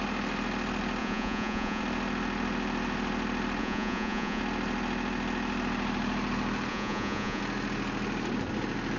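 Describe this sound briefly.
Small Yanmar YM1401D tractor diesel idling steadily, running again now that the air has been bled out of its fuel lines and injectors.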